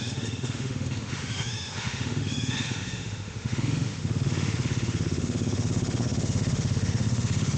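An engine running with a rapid low pulsing, which grows clearly louder about four seconds in. Short high-pitched squeaks come in the first few seconds.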